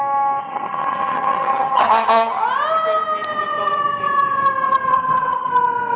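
Fire engine's mechanical siren, loud and close. It first coasts slowly down in pitch. About one and a half seconds in comes a cluster of short, sharp blasts, then the siren winds back up to a high wail that slowly sags and drops away near the end.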